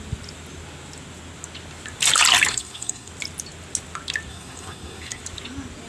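Water dripping and sloshing as a cleaned crab is rinsed by hand in a basin of water, with one short louder splash about two seconds in.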